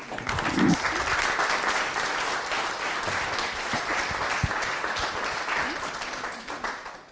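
Audience applauding: many hands clapping together, rising at the start and fading away near the end.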